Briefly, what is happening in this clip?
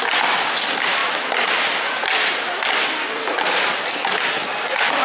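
Rattan swords in armoured combat striking shields and armour: about a dozen sharp knocks and thuds in quick, irregular succession.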